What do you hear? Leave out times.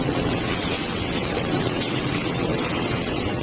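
PET bottle recycling line running: a steady, loud machinery din with a hiss on top and a low hum under it.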